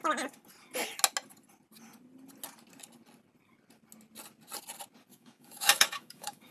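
Scattered sharp clicks and clinks of small hard objects being handled, about half a dozen spread irregularly, the loudest around five and a half seconds in.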